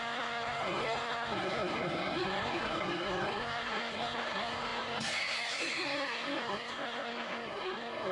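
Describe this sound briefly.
Truck engine running.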